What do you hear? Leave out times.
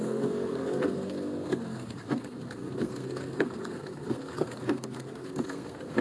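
Rain drumming on a car's roof and windows, heard from inside the cabin: a steady patter of drops with many sharp individual ticks over the low rumble of the car on the wet road.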